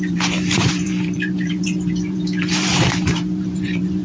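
Steady low electrical hum, with two short rustles each ending in a soft knock, about a second in and about three seconds in: the toy doll being handled close to the microphone.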